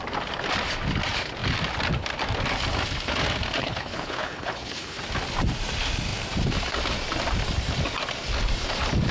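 Aluminium foil crinkling and rustling irregularly as foil-wrapped pork ribs are unwrapped on the smoker grate, with a few dull knocks of handling.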